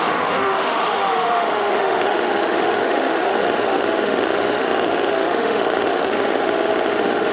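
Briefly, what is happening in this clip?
Two-stroke McCulloch chainsaw running, its engine revved up and down in quick blips.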